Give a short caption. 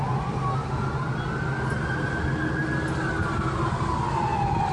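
Emergency vehicle siren in a wail pattern: each cycle rises quickly.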